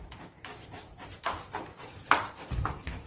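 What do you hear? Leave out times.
Black Labrador panting and scuffling as it tugs on a toy held by a person, with scattered short scrapes and knocks.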